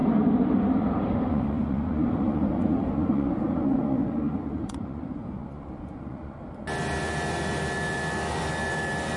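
Jet noise of an Embraer KC-390's two IAE V2500 turbofans as the transport flies past overhead, fading over several seconds. About six and a half seconds in it cuts suddenly to the steady hiss of the aircraft's flight deck in flight, with several steady whining tones through it.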